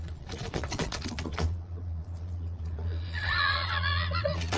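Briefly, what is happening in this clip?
Irregular clicks and taps, typical of a cat's claws catching on a fabric shade sail as it clings to it, over a low steady hum.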